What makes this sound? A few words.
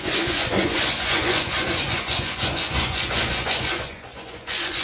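sandpaper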